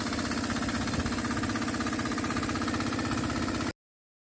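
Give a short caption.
Small stationary engine of a homemade cart-mounted orchard blower-sprayer running steadily, with a fast, even chugging beat over the rush of the blower's air.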